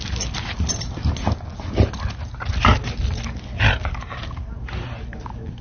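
Two dogs playing on gravel: panting and paws scuffing the stones, with a few short, sharper sounds about a second apart.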